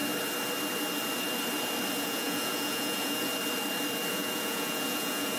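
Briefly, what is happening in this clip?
CNC foam-cutting table running, its knife head cutting through a thick foam sheet: a steady whirring hiss with a few faint steady tones.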